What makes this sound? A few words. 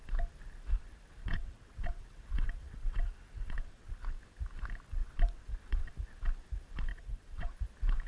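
footsteps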